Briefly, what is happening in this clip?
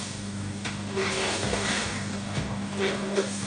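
Vertical rice-packing machine with a multihead weigher running: a steady machine hum.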